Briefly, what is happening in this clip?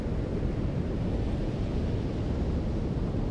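Rushing whitewater and water pouring over a low dam spillway, with wind buffeting the microphone.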